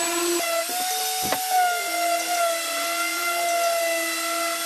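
Electric orbital sander running against a wooden board, a steady motor whine that shifts in pitch a couple of times. A brief knock about one and a half seconds in.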